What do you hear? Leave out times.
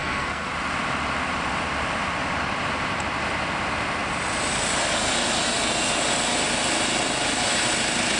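Rescue helicopter running on the ground.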